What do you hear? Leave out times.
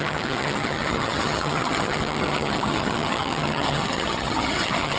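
Sea swell washing and swirling against the rocks below, a steady rush of surf that rises and eases.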